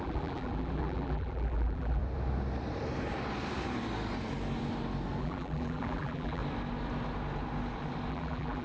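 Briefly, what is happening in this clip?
City street traffic.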